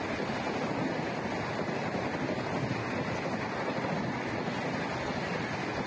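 Indian Railways express passenger coaches rushing past close by at speed: a loud, steady rushing of wheels on rail and displaced air, with wind buffeting the microphone.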